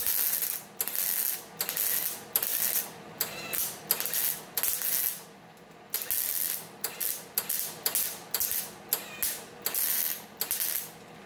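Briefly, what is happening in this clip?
MIG welder laying short spot and tack welds along a sheet-steel body seam.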